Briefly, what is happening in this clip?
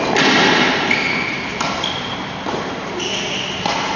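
Tennis rally on an indoor hard court: rackets striking the ball several times.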